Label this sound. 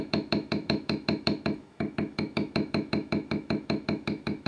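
leather stamping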